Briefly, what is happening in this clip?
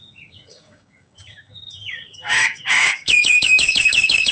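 Nias hill myna calling.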